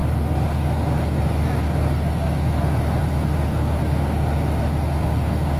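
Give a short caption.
Hitachi 210 excavator's diesel engine running at a steady low drone.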